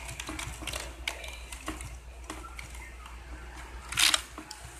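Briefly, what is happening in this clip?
Computer keyboard typing: irregular key clicks.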